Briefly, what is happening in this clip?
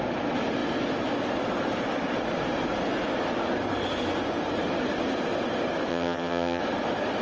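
Container freight train passing on the rails.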